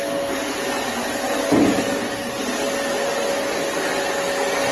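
Compact walk-behind floor scrubber running over a tiled floor: a steady motor whine over a noisy hum, with a single sharp knock just under two seconds in.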